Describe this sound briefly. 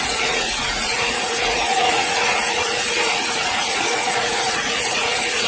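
Electric horizontal band sawmill's blade cutting lengthwise through a log, a steady rasping saw noise with a steady hum from the machine underneath.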